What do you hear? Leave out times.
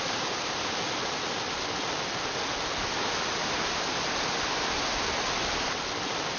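Rushing water of a woodland waterfall and its creek.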